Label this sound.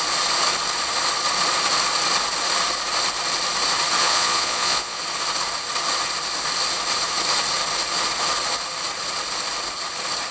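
wind noise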